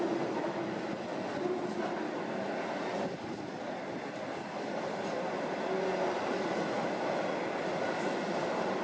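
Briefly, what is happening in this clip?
Class 66 diesel freight locomotive passing close by with a long train of loaded hopper wagons: engine running and a steady, loud rumble of wagon wheels clattering on the rails.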